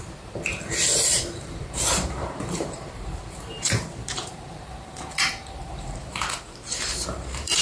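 A person eating rice by hand from a steel plate: quiet chewing and fingers mixing the rice, with scattered soft clicks and short rustles. The loudest click comes near the end.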